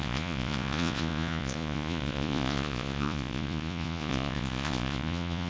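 Dirt bike engine running steadily under load, loud and close, with scattered clicks and rattles over it.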